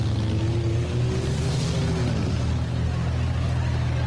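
Engines of demolition derby minivans revving and running under load, a steady low drone with pitch that rises and falls as they push against each other.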